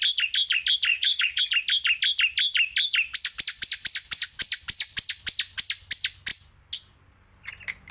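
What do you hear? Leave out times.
Black-winged myna (Javan white starling) singing loudly and almost without pause: long runs of fast repeated harsh notes, broken by short whistled phrases and a few brief gaps.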